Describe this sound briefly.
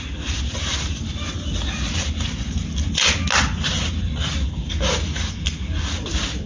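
Small fire of cardboard and kindling burning in an open fire pit, with scattered sharp crackles and snaps, some close together, under a steady low rumble of wind on the microphone.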